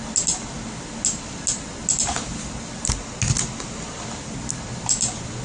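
Computer keyboard keystrokes: about a dozen short, sharp key clicks at an uneven pace, with a louder knock about three seconds in.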